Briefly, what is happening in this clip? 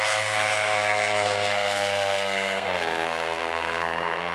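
Kawasaki 300-class racing motorcycle's small parallel-twin engine going past at race speed.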